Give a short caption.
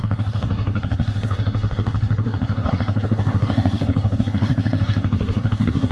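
An engine running steadily at an even speed, with scattered clicks and knocks over it.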